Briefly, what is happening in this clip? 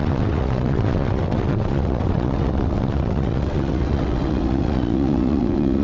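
Stadium Super Truck V8 race engine under hard acceleration, its pitch climbing again and again and dropping back at each upshift.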